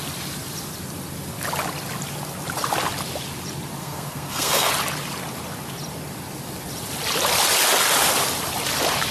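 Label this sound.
ocean waves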